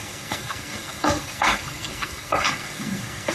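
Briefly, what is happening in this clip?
Metal spoon scraping and knocking in a frying pan as minced meat is stirred and broken up while it browns, so that it stays loose instead of clumping.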